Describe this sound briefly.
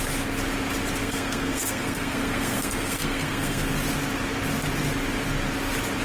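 Trading cards and plastic card holders being handled: scattered small clicks, taps and slides as cards are sorted and put into top loaders, over a steady low hum.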